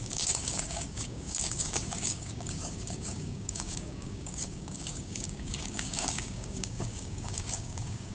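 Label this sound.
slime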